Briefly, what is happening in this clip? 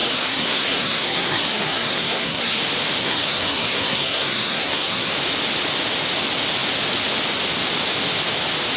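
Steady rush of water pouring over a low manmade waterfall, an even, unbroken hiss.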